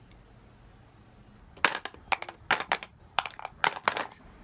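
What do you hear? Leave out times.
Makeup items clacking together in a cosmetics pouch as they are handled.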